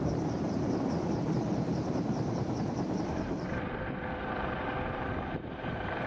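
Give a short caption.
US Coast Guard helicopter hovering overhead during a hoist rescue: steady, loud rotor and turbine noise.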